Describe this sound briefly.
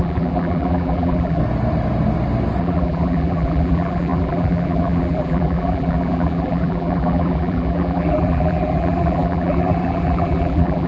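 Bobcat 337 compact excavator's diesel engine running steadily while the boom and arm are worked hydraulically. A brief cluster of sharp metallic clanks.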